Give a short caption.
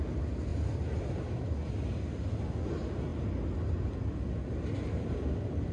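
Freight train rolling past: a steady low rumble with no horn or other sudden sounds.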